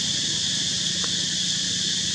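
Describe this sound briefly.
Steady, even high buzz of an insect chorus in forest ambience, with a few brief faint clicks.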